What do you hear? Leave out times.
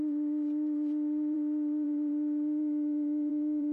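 Steady beat tone of the Yaesu FT-101ZD's crystal calibrator marker heard through the receiver's speaker, used as a stand-in received signal for peaking the preselector. After faint receiver hiss.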